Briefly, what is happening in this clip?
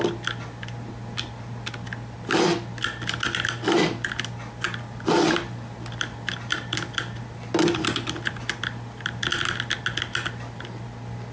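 Typing on a Dierya 60% mechanical keyboard with Outemu Brown switches: irregular runs of quick key clacks, broken by several louder single keystrokes, over a faint low hum.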